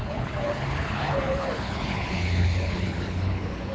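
Road traffic noise with a vehicle going by, swelling to its loudest about two and a half seconds in, with a faint voice underneath.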